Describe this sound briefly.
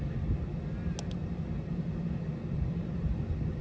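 Steady low hum of a Temperzone OPA 550 package unit's indoor fan blower running, with a few faint clicks from the UC8 control board's push button being pressed.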